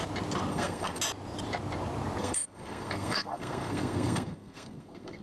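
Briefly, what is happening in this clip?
Milling machine running and cutting metal, a steady mechanical noise with a low hum and scattered sharp clicks.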